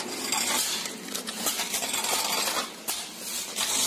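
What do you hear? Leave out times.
A metal hand blade scraping against a concrete path and slicing weeds along its edge, with stiff brooms sweeping: many sharp scrapes and clicks that grow into denser, hissy scraping.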